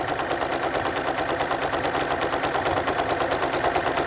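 New Home domestic sewing machine running fast during free-motion stitching, couching yarn down with monofilament thread. The needle goes up and down in a steady, rapid, even rhythm throughout.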